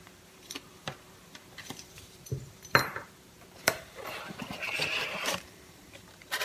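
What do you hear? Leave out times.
Hands handling a GPS dog collar and its cardboard box packaging on a table: scattered clicks, taps and scrapes of hard plastic.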